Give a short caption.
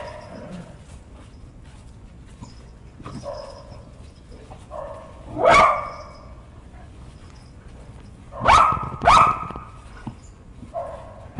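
Small curly-coated dogs barking.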